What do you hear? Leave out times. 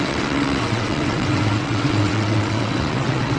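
Background road traffic.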